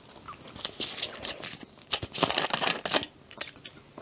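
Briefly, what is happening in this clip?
Close-up eating sounds: soft crunching and chewing of fries, in short scattered bites.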